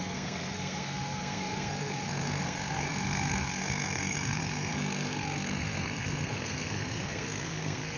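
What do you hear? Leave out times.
Street traffic heard from above: a steady hum of vehicle engines.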